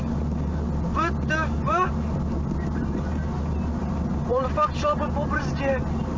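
Steady engine and tyre noise heard inside a car's cabin while driving at about 60 km/h, with a few brief bits of voice about 1.1 and 4.5 seconds in.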